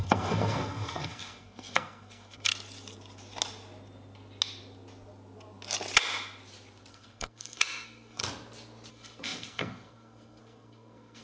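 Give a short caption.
A string of sharp, irregular knocks and clatters over a low hum.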